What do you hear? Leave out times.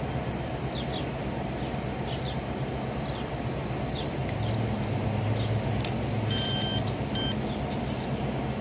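Outdoor river-bank ambience: a steady low hum of distant traffic, with many short bird chirps scattered throughout.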